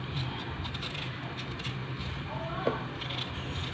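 Kitchen knife paring the skin off a raw potato by hand: faint, irregular scraping and slicing strokes over a steady low hum.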